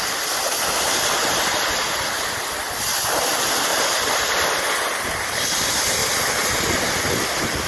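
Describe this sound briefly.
Wind-driven waves breaking and washing onto a stony lakeshore, rising and falling in slow swells.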